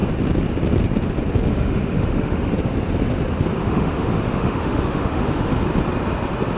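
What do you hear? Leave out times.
Wind rushing over the microphone, with a Honda Africa Twin CRF1000L's parallel-twin engine running underneath as the motorcycle rides through traffic.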